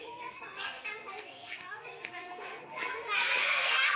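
A crowd of schoolchildren chattering and calling out all at once, many high voices overlapping; the hubbub swells louder near the end.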